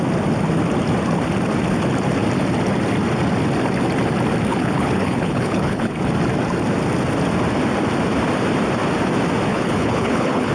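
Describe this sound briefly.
Rushing water.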